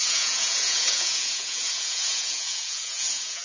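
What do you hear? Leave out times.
Metal ladle clinking and scraping against a steel kadai.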